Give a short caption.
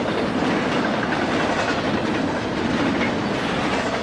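Double-stack intermodal freight cars rolling past at speed: a steady, loud rumble of steel wheels on rail with a continuous run of clicks from the wheels over the track.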